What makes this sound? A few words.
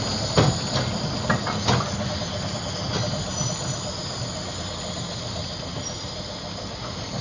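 steam train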